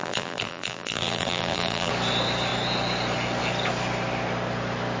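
Five quick, sharp clicks in the first second as an M3 nut and a small 3D-printed plastic gear are handled, with the nut being worked into the gear's nut trap. After that a faint steady low hum comes in.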